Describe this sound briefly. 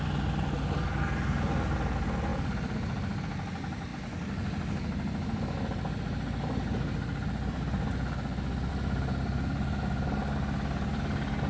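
Engine running steadily, a low even drone heard from inside a vehicle cabin as it moves through the smoke of a mosquito-fogging run.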